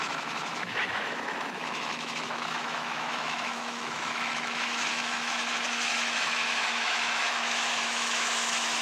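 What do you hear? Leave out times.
A vehicle engine running steadily and loudly, with a hiss over a low hum.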